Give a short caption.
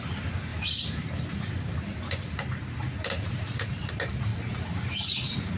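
Short high bird chirps, two standing out, over a steady low hum, with a few faint clicks in between.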